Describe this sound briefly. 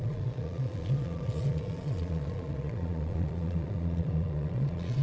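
A car driving slowly, its engine and tyres making a steady low rumble with a hum that drifts slightly up and down in pitch.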